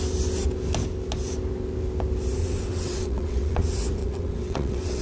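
Chalk writing on a chalkboard: faint scratchy strokes, with several sharp taps as the chalk strikes the board.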